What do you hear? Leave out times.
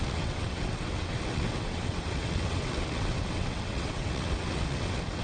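Steady, heavy rush of floodwater blasting out of the North Hartland Dam's outlet into the tailrace, the flood-control dam draining strong at high release.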